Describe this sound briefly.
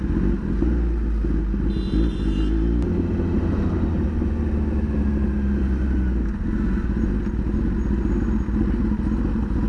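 2021 Kawasaki ZX-10R's inline-four through an SC-Project exhaust.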